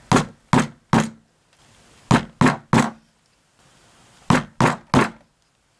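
A mallet striking a pricking iron held upright on leather over a stone work surface, punching stitching holes. Ten sharp knocks come in three quick runs of four, three and three, about three blows a second within each run.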